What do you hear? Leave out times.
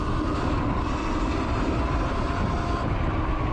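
Sur Ron X electric dirt bike riding fast over a gravel fire road: a steady rumble of tyres and wind noise, with the electric motor's thin whine slowly rising and falling in pitch as the speed changes.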